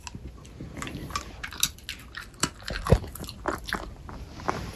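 A dog chewing a small hard treat: a faint, irregular string of crunches.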